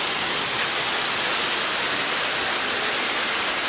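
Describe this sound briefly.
Steady rush of water from a waterfall and its stream, a continuous hiss with no breaks.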